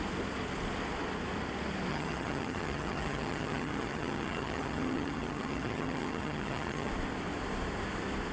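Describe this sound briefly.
Matador Shantui ME315 excavator's diesel engine running under load as it digs and loads earth, a steady heavy drone that grows louder and rougher.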